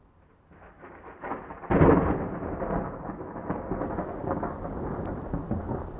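Thunder: a rumble builds, then a loud thunderclap about two seconds in, followed by a long rolling rumble that slowly fades.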